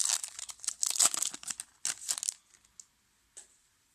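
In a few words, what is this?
card pack wrapper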